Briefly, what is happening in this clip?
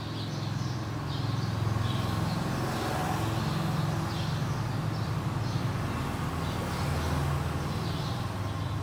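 Background ambience: a low steady rumble with faint, scattered bird chirps.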